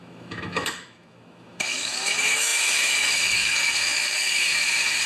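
Angle grinder disc grinding into a steel part clamped in a vise: a loud, steady, harsh hiss that starts suddenly about one and a half seconds in, after a near-quiet stretch with one brief noise.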